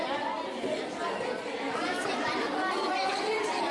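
Crowd of schoolgirls chattering all at once in a large hall: many overlapping voices, steady and continuous.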